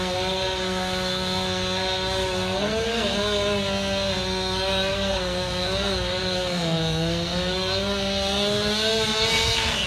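Chainsaw engine revving up and held at high speed for about ten seconds, its pitch dipping and wavering, then dropping back near the end.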